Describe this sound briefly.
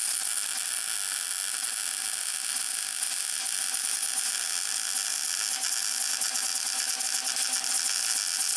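MIG welder laying a bead on a steel wheel-bearing race in an aluminum hub.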